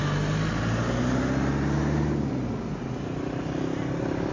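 A motor vehicle's engine running as it passes close by, loudest about two seconds in and then fading. A second, higher-pitched engine is heard more faintly near the end.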